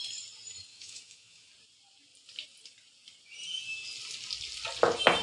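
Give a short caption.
Batter-coated potato vadas deep-frying in hot oil in a karahi.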